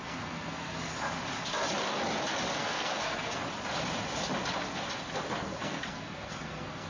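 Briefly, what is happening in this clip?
Liebherr R974B hydraulic excavator at work: its diesel engine running steadily under load while the bucket digs through broken rock, with scattered knocks and clatter of stone.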